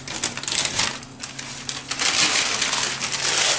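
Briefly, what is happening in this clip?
Brown masking paper and blue painter's tape being torn off wall openings and crumpled.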